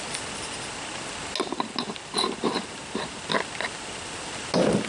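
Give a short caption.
A run of light clicks and taps.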